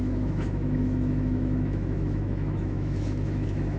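Canal boat's engine running with a steady low drone, heard from on board. A brief humming tone sits over it twice in the first two seconds.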